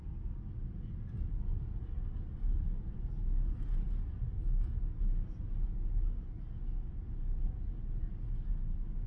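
Steady low rumble inside an airliner cabin in flight: engine and airflow noise.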